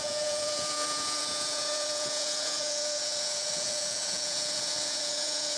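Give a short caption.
CNC router spindle carving a solid wood door panel: a steady high-pitched whine over the hiss of the bit cutting wood.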